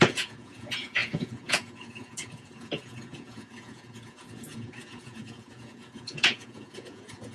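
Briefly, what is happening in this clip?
Claw hammer striking nails into a wooden 2x4 frame: a string of separate, irregularly spaced knocks with short pauses between them.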